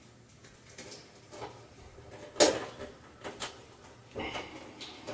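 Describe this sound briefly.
Scattered light clicks and knocks from handling the sheet-metal housing of a Broan bathroom exhaust fan overhead.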